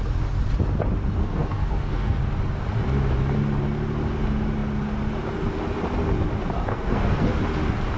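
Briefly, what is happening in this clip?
Engine of a four-wheel-drive off-road vehicle running as it drives a rough dirt trail, its pitch rising and falling several times with the throttle over a steady rumble of tyres and road noise.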